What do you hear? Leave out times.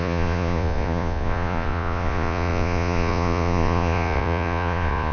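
Heavy trucks running close alongside, their engine and tyre noise mixed with a steady rumble of wind on the microphone.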